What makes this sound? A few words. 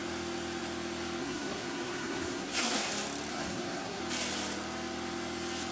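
forage chopper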